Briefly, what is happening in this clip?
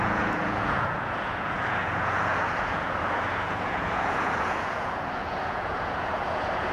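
Two coupled Voyager diesel multiple units passing, the steady drone of their underfloor diesel engines mixed with the rushing of road traffic on a dual carriageway alongside.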